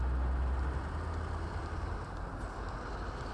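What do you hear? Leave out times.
Heavy diesel trucks, Scanias among them, driving past one after another, engines running and tyres rolling on the road.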